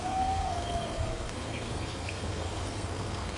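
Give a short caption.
Sheep grazing quietly: faint soft clicks and rustles of grass being pulled, over a low rumble of wind on the microphone.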